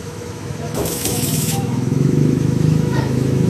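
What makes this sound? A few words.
arc welder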